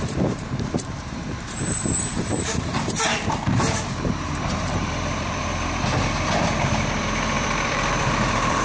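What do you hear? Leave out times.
Side-loader garbage truck working: its diesel engine runs steadily while the hydraulic arm lifts and tips a wheelie bin.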